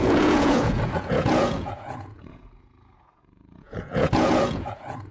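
The MGM logo lion roaring twice: a long roar, then a shorter second roar about three and a half seconds in.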